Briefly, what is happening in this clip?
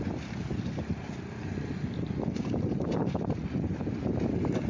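Wind buffeting the microphone in a steady low rumble over the sea, with a small motorboat running past offshore beneath it.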